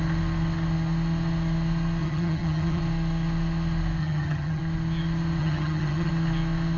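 Ginetta G20 GTR rally car's engine running steadily at an unchanging pitch over a low rumble, heard from inside the cockpit.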